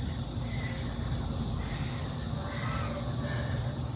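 Crickets trilling steadily in the evening, with a few faint chirps, over a low steady rumble.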